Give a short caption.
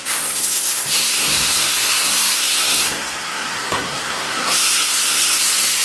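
Multi-station automatic tapping machine with rotary table running.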